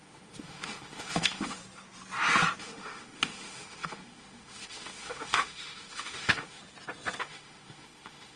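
Pages of a hardcover book being turned and handled: a paper swish of a page turning about two seconds in, with scattered light taps and rustles of fingers on the paper.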